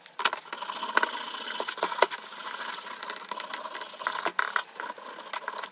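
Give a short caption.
Wire brush scrubbing a cast iron pipe wrench's parts and handle in a tub of degreaser, in irregular back-and-forth strokes with scraping and clicks.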